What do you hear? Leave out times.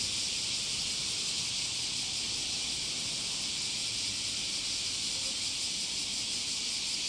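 Steady, high-pitched chorus of insects.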